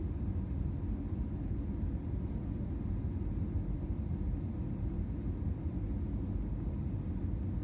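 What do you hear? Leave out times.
Steady cabin noise of an Airbus A320 on final approach, heard from a window seat beside the engine: a deep, even rumble of engine and rushing air with faint steady tones held above it.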